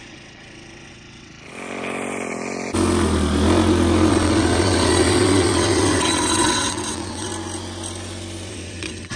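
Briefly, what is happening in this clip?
Wild Badger 31cc four-stroke walk-behind edger engine running steadily while its blade spins through grass.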